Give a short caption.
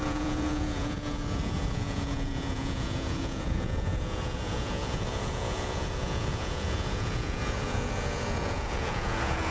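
Yamaha 125 sport bike's single-cylinder four-stroke engine under way.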